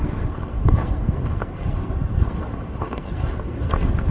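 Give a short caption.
Footsteps on a concrete sidewalk, a run of faint irregular taps over a low rumble.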